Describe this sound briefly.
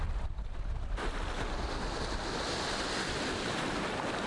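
Shallow sea surf washing and breaking around the shore, a steady rushing noise with wind buffeting the microphone.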